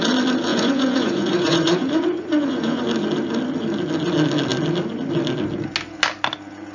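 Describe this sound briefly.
Metal lathe running with a small brass workpiece spinning in its chuck: a steady machine sound with a tone that wavers up and down.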